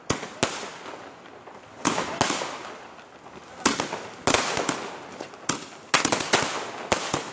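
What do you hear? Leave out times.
Fireworks and firecrackers going off in quick, uneven succession: many sharp bangs and crackles over the steady hiss of ground fountains.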